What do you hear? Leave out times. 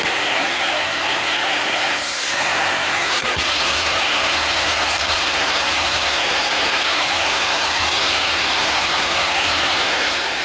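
Dyson cordless stick vacuum running steadily, with a few sharp clicks as it picks up debris.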